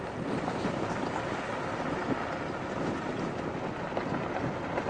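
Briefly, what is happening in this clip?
Engine and road noise heard from inside a four-wheel-drive vehicle driving slowly up a rough gravel mountain road: a steady rumble with tyres crunching and the body rattling, and a few louder jolts from bumps.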